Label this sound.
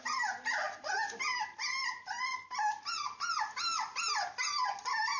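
puppy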